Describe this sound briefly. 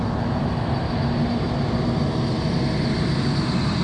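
Steady engine noise from machinery at a concrete pour, with a low hum and a faint high whine running evenly throughout.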